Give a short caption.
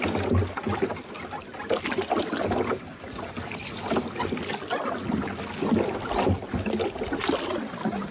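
Canoe being paddled through thick lily pads: irregular paddle strokes and a dense swishing, crackling rush of vegetation dragging along the hull and paddle.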